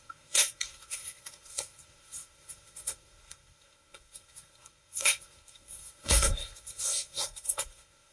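Scissors snipping at a headband's packaging: a scatter of small clicks and snips, with a louder thump about six seconds in.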